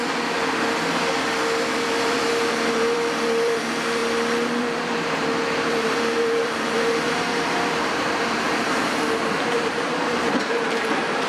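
Cat 336F long-front demolition excavator running, its Cat C9.3 diesel and hydraulics giving a steady whine over a broad hiss while the demolition shear is moved. There is a single sharp click near the end.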